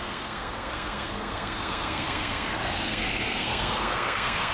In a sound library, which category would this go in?
Sound effects > Vehicles